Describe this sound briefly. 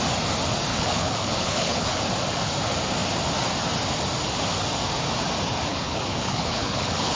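Floodwater rushing through a dam's opened spillway shutters.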